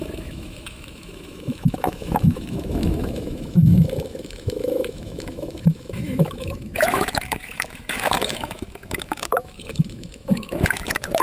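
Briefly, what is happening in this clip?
Underwater sound picked up by a camera housing during a freedive: a muffled low rumble of water with scattered sharp clicks and low bubbling gurgles.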